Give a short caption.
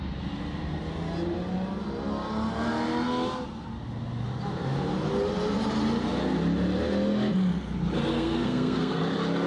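Sports cars lapping a race circuit, their engines revving up through the gears: the engine pitch climbs and drops back at each upshift, several times.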